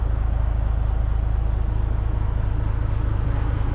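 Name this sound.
engine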